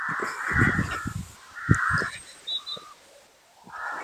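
Two harsh, cawing bird calls, a longer one at the start and a shorter one about two seconds in, with low handling thuds and one sharp knock about two seconds in.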